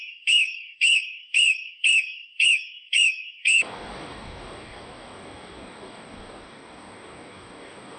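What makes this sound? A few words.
whistle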